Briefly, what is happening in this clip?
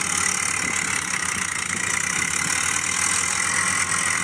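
Tractor engine idling steadily, an even chugging at a constant pitch with no revving.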